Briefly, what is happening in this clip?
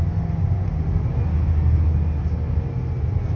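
Scania K310UB bus's rear-mounted five-cylinder diesel engine running under way, heard from the back seats inside the cabin: a steady low drone with a fainter whine that rises and falls in pitch.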